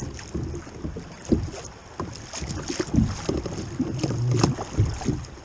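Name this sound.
kayak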